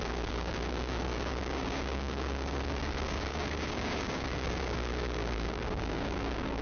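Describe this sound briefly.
Legends race car's Yamaha motorcycle-based four-cylinder engine running hard at racing speed, heard from inside the cockpit.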